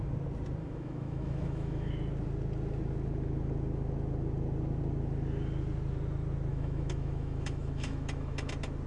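A car driving, heard from inside the cabin: a steady low drone of engine and road noise. Near the end comes a quick, irregular run of sharp clicks.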